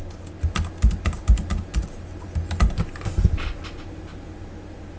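Typing on a computer keyboard: a quick run of keystrokes entering an IP address, which stops about three and a half seconds in, with one more keystroke near the end.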